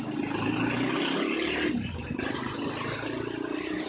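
A motor vehicle engine running close by on the street, a steady low hum whose pitch shifts a couple of times, over general street noise.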